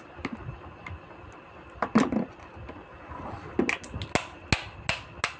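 Metal screwdriver clinking and tapping against an RO booster pump's head as it is pried and knocked loose from the pump body. One heavier knock comes about one and a half seconds in, then a quick run of about five sharp taps near the end.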